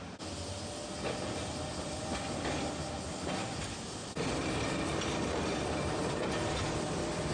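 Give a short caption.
Hiroshima Electric Railway 650-class streetcar No. 653 running on street track, its wheels clacking over rail joints and crossings.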